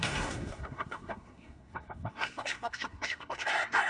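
Chickens clucking in short, sharp calls, with a brief burst of rustling at the start.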